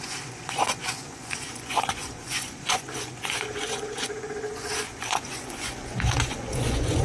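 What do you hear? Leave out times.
A black plastic bubble-wrap mailer crinkling as it is handled.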